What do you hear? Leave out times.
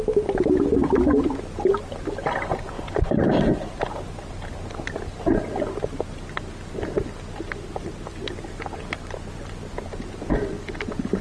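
Muffled water movement heard through a submerged camera: irregular gurgling surges with scattered sharp clicks and knocks.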